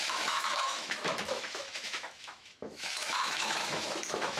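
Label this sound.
air gun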